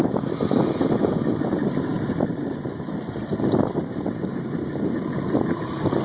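Wind buffeting the microphone in uneven gusts over the steady running of a boat's engine.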